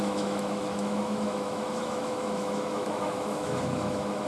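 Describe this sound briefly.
A steady mechanical hum, holding several fixed tones.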